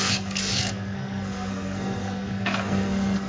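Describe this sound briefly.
Electric motor spinning a sanding drum with a steady hum, while a wooden spoon is pressed against the drum and lifted off again and again.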